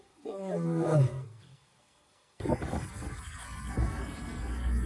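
Lioness roaring: a short grunt, then one deep call about a second long that falls in pitch. After a brief silence a steady low rumble starts suddenly.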